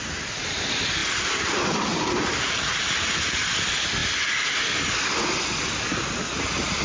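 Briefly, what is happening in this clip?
Pressure washer's fan jet spraying onto a car's painted side panels, rinsing off snow foam and loosened dirt: a steady hiss of water that swells a little as the jet moves over the bodywork.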